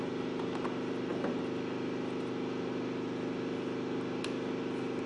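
Shop air compressor running with a steady hum, and a single sharp click about four seconds in.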